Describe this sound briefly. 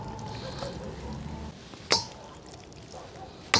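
A knife knocking on a wooden cutting board as food is cut.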